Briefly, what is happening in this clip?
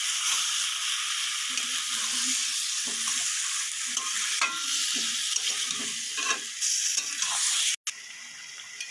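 Marinated chicken pieces sizzling and frying in hot oil in a kadai (wok), being stirred and turned with a metal spatula, with scattered scrapes and clinks of the spatula on the pan. This is the kosha stage, sautéing the chicken in its spice paste.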